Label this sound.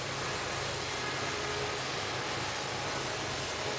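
freight train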